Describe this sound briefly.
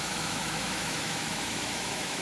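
Heavy trucks passing on a wet highway.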